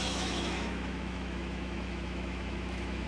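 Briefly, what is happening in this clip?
Lucas swing-blade sawmill's petrol engine running while its circular blade cuts through a log.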